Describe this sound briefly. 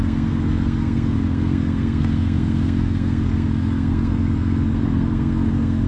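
Kawasaki Ninja ZX-10R's inline-four engine idling steadily at a stop and given a few short revs.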